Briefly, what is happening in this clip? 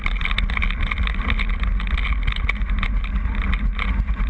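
Mountain bike riding fast down a loose gravel and stone track: a steady wind noise on the camera's microphone mixed with tyre crunch and many small knocks and rattles from the bike over the stones.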